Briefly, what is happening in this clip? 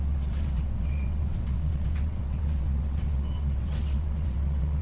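Alexander Dennis Enviro500 MMC double-decker bus's diesel engine running with a steady low rumble, heard from inside the passenger cabin, with light rattles and a few short high beeps.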